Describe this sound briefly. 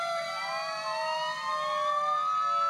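Several fire engine sirens wailing together, their pitches rising and falling out of step, with steady blaring tones at times: sounded as a salute for a fallen firefighter.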